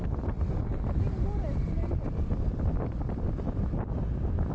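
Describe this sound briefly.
Wind buffeting the microphone while travelling along a road in the open air, a steady low rumble with road and traffic noise beneath it.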